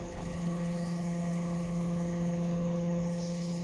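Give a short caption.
Hydraulic power unit of a brass-chip briquetting press running with a steady hum.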